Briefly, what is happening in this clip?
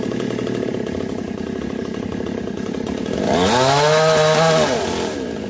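Chainsaw running at high revs, its pitch wavering as it cuts into a sonokeling (Indian rosewood) limb.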